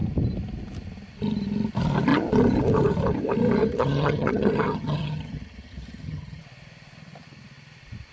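Mating leopards growling loudly in two long bouts, the second breaking off about five seconds in.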